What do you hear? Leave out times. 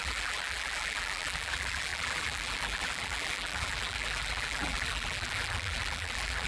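Muddy floodwater rushing and splashing in a steady stream over a dirt road.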